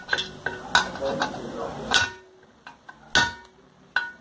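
Hammer blows driving a ball bearing into its seat in a Sundown MAX 125's aluminium engine case. Sharp metal knocks come about a second apart, with a few lighter taps near the end. The blows are softened by the wooden bench under the case.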